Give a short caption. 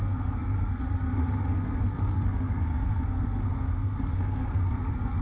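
Motorcycle cruising at road speed, its engine running steadily under a heavy low rumble of wind and road noise.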